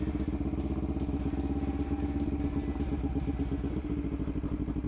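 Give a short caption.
Motorcycle engine running at low, steady revs while the bike rolls slowly over gravel, its firing pulses coming in a fast, even beat. The revs shift slightly a couple of times.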